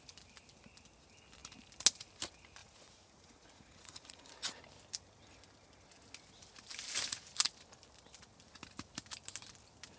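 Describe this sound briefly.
Knife carving a pine stick: irregular sharp cuts and short scrapes as the blade bites into the wood and slices off shavings, a few strokes much louder than the rest.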